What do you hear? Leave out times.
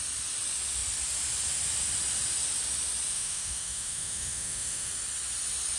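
Air-propelled HVLP spray gun, set to 4.5 bar, hissing steadily as it blows a fine mist of coating.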